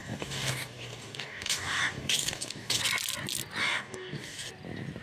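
Short bird calls, several in a row, over light rustling and a few taps.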